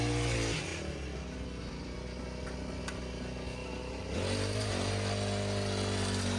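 Small petrol engine of a long-reach pole hedge trimmer revving high for about a second, dropping back to a lower idle, then revving up again about four seconds in and holding at high speed as the blades cut into the hedge.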